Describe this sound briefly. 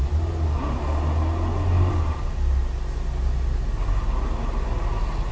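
Low, steady rumble of a car engine idling and cabin noise as picked up by a dash camera.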